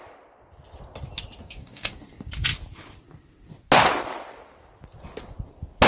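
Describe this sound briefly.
Pistol fire on a shooting course: about thirty shots over the span, some single and some in quick bursts of two to four, with each report trailing off in an echo.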